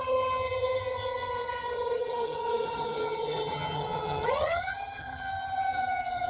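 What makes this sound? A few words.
siren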